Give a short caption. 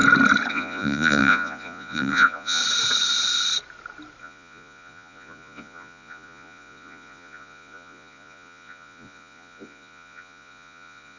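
Scuba diver's open-circuit regulator underwater: three breaths, each a loud spell of gurgling exhaled bubbles with a low rumble.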